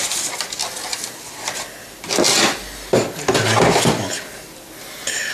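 Cardboard model-kit box being handled and moved on a cutting mat: rubbing and scraping, with two louder knocks about two and a half and four seconds in.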